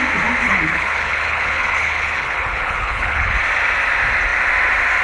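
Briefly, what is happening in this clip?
KiHa 40 diesel railcar running toward the listener through snow: a steady low engine rumble under an even hiss of wheels and spray.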